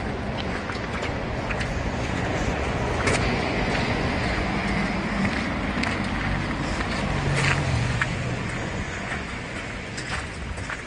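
City street traffic: a car drives past, building to its loudest around the middle and then fading, over a steady background of urban noise, with scattered footsteps.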